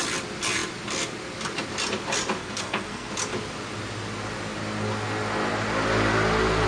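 Car workshop sounds: a run of sharp clicks and scrapes, likely hand tools on metal, over the first three seconds above a steady low mechanical hum, then a low rumble and hiss that swell and get louder from about four seconds in.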